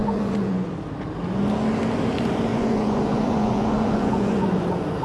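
Ford F-350 Super Duty's 6.7-litre Power Stroke turbodiesel V8 pulling under load as the truck crawls up a steep dirt hill in two-wheel drive. The revs sag about a second in, climb back and hold, then ease off near the end as the throttle is modulated. A faint repeated beep sounds about three times a second near the end.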